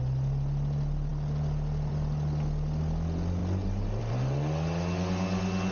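Ultralight aircraft engine running steadily, then rising in pitch about three and a half seconds in as the throttle opens for the takeoff roll, and holding at the higher speed.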